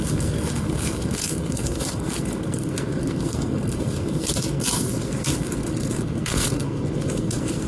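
Plastic wrapping crinkling and tape being pulled off CD jewel cases, with scattered sharp clicks and rustles as the hard plastic cases are handled, the loudest a little after halfway. A steady low hum runs underneath.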